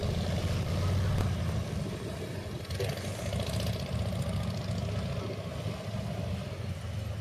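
Two motorcycles running at low speed through tight slow-speed turns, a steady low engine note whose level drops a little about two seconds in.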